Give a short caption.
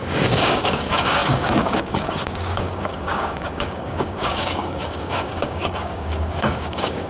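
A plastic fender liner being pressed and shifted by gloved hands, its plastic rubbing and scraping against the bumper and wheel well, with scattered sharp clicks and taps.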